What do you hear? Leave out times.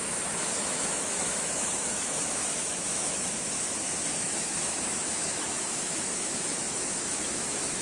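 Muddy, fast-flowing Neelum River rushing over rocks in white-water rapids: a loud, steady rush of water.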